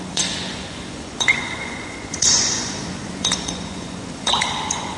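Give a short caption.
Water dripping.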